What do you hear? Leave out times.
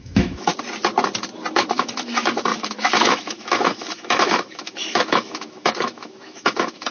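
Hands working a new motorcycle tire's bead over the rim of a Yamaha V-Star 950 rear wheel.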